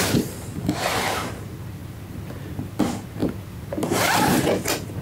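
Cardboard box being turned and slid on a wooden tabletop: a few short, faint rubbing scrapes with light knocks in between.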